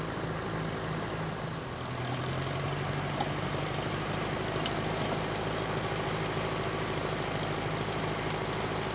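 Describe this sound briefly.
Small vintage tractor engine running steadily under load while pulling a mounted plough.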